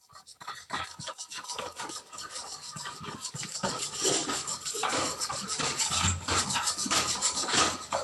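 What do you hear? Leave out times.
A stirring utensil scraping and clicking against a metal mixing bowl as pancake batter is mixed.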